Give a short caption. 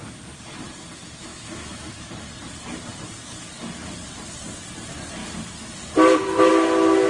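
Steam locomotive approaching, its running sound growing steadily louder.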